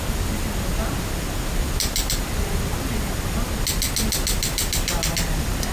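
A small mechanism clicking like a ratchet: three quick clicks about one and a half seconds in, then an even run of about a dozen clicks, some nine a second, lasting a second and a half.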